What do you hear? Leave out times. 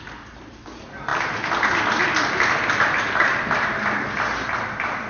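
Table tennis ball clicking off bats and table in a rally.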